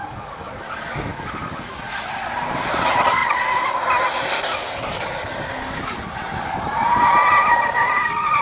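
Toyota Altezza drift car sliding, with its engine revving and tyres squealing. It gets louder twice: about three seconds in, and again near the end.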